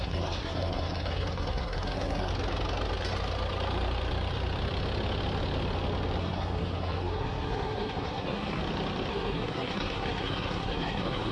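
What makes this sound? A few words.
tractor engine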